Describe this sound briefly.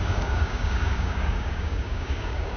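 Airbus A320-232 jet airliner with IAE V2500 engines at takeoff power.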